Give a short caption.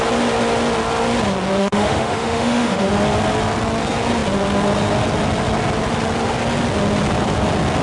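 Formula Renault single-seater engines. First comes the even drone of race cars running.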